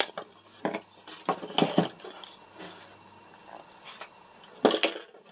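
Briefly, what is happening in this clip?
Metal clatter and knocks around an aluminium pressure-pot.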